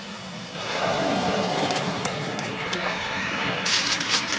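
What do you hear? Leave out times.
Waves breaking on a shingle beach.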